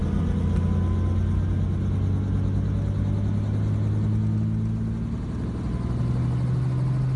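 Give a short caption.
Helicopter engine and rotor running steadily, heard from inside the cabin.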